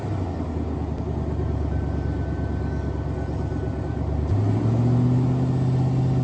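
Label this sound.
SUV engine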